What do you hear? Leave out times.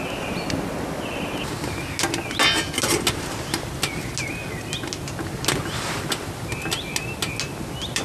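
Scattered sharp clicks and snaps.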